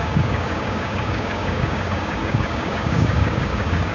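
Steady background hiss and low rumble, with faint scratching of a pen writing on paper.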